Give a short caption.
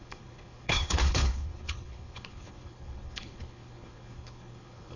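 A metal spoon scraping and clinking against a stainless steel rice bowl.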